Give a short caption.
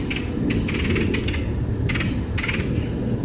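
Small songbirds calling: about a dozen short notes, some thin high chirps and some buzzy, rapidly pulsing calls, scattered over a steady low background hush.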